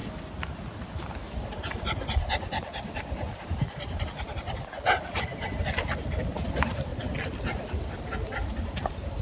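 Two young dogs panting during play, with scattered short sharp clicks and a quick run of them a couple of seconds in.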